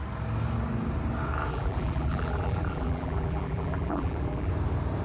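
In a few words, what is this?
motor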